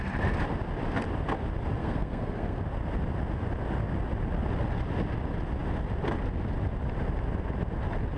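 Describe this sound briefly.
Two-man bobsleigh running at speed down an ice track: a steady, loud rush of steel runners on ice, with wind buffeting the sled-mounted microphone.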